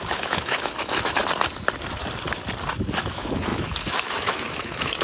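Hollow plastic ball-pit balls clattering and rattling against each other as bare feet wade and shuffle through them, a dense run of small clicks.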